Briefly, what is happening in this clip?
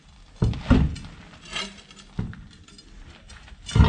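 Tools and metal parts being handled during wheel-end work.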